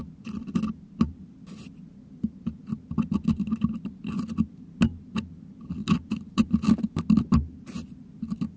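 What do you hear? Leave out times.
Metal dental hook scraping and picking at a Blue Yeti microphone's grille to dig out crushed meringue, picked up very close by the microphone itself.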